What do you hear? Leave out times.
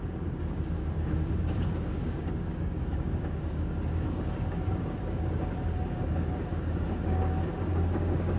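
Heavy diesel mining machinery running with a loud, steady low drone: a Cat 6020 hydraulic excavator digging coal.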